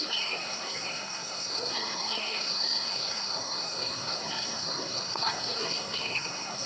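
Forest ambience: a steady high-pitched buzzing of insects, with short bird chirps scattered throughout.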